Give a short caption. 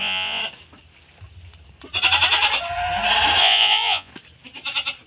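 Goats bleating.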